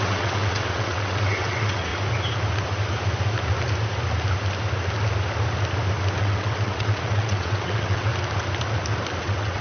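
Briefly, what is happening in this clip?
Fish deep-frying in hot oil in a pot, a steady crackling sizzle that goes on without a break, over a steady low hum.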